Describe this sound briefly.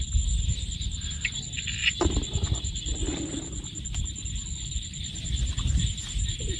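Shallow muddy water sloshing and wet mud squelching as bare feet and hands dig into a mud bank, in irregular bursts, under a steady high-pitched buzz.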